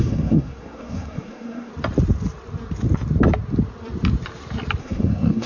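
Honey bees buzzing close around the microphone, rising and falling as they fly past, with a brief bump about three and a half seconds in.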